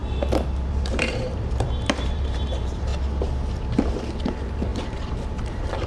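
Hands unpacking a CCTV camera from its cardboard box: scattered light knocks and clicks of cardboard and plastic packaging being handled, over a steady low rumble.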